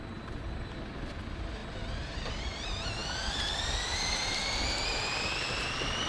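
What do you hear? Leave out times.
Electric drive motors and gears of a motorized LEGO Technic 42172 McLaren P1 whining as the car accelerates away.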